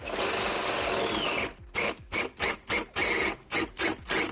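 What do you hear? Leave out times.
Electric drill boring through a plasterboard partition wall.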